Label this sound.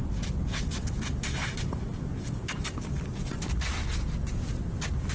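footsteps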